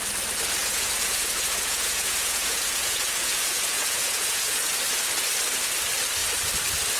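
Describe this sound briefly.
Small mountain stream rushing and splashing over rocks, a steady, close rush of water.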